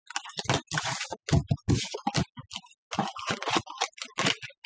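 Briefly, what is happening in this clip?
Tarot cards being laid down and slid across a wooden tabletop: an irregular run of quick slaps, clicks and scrapes.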